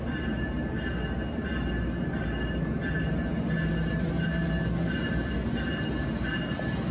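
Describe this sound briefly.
Amtrak ACS-64 electric locomotive creeping along a station platform track, its wheels squealing in steady high tones.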